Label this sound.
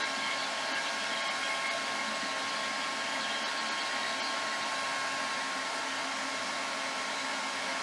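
hair dryer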